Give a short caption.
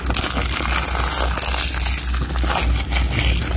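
Plastic shrink-wrap on a DVD case crinkling and tearing as it is peeled off by hand, in quick crackles.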